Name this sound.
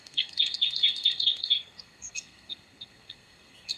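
bird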